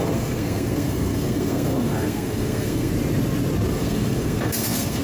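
Kitchen background noise: a steady low rumble with faint voices, and one sharp click or clatter a little past four seconds in.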